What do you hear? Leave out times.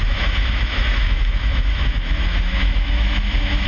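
Toyota RAV4's turbocharged 3S-GTE engine under hard driving on wet ice, its pitch rising several times, over a steady rush of water and slush thrown up by the tyres.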